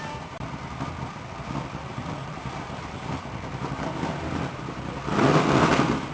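A car engine running steadily, with a louder rush of noise for about a second near the end.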